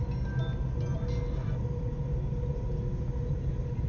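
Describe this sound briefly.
Inside a moving Dubai Metro train car: a steady low rumble of the train running along the track, with a constant whine over it.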